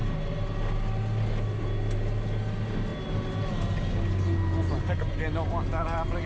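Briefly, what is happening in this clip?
Tractor engine running steadily under load, heard from inside the cab while it pulls a baler.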